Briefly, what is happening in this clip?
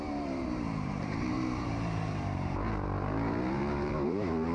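2024 Yamaha YZ250F's 250 cc four-stroke single-cylinder engine under load on a motocross track, its pitch rising and falling over and over as the throttle opens and closes, heard close up from a helmet-mounted camera.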